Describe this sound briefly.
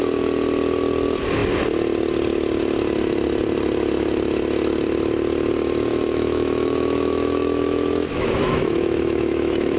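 Sodi kart's engine, heard from on board and running near full throttle.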